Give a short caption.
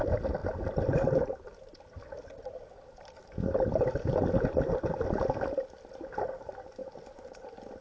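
Underwater sound of a swimmer breathing.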